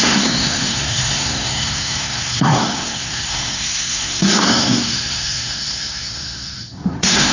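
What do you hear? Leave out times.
Single-head pneumatic piston paste filler cycling as it doses peanut butter into jars.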